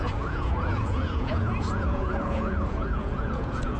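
Emergency-vehicle siren in its fast yelp mode, its pitch sweeping up and down about three times a second without a break.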